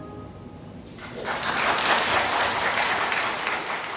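The last chord of the choir and organ dies away in the church's reverberation, then, about a second in, the congregation breaks into applause, which fades out near the end.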